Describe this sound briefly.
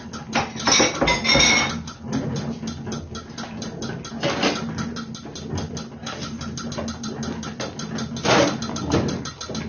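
An egg omelette frying in oil in a non-stick pan on a gas hob, with eggs boiling in a saucepan beside it, giving a steady fast crackle. A few sharp knocks and clatters break in now and then, the loudest late on.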